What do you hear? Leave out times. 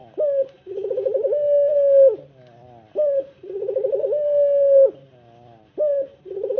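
Barbary dove (puter) of the long-voiced 'pelung' type cooing over and over.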